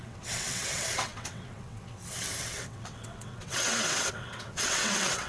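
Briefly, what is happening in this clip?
A person breathing hard and blowing through a surgical face mask, about seven forceful breaths in a row, the later ones louder, as a test of whether any air gets through the mask.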